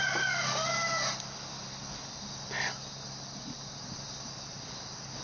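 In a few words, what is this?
rooster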